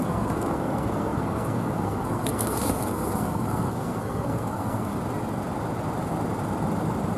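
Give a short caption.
City road traffic: a steady wash of engines and tyres from passing vehicles.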